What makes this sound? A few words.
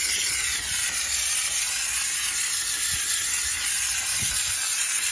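cleaning jet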